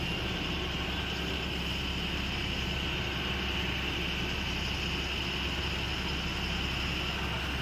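Fire tender's pump engine running steadily under the hiss of water jetting from a fire hose nozzle.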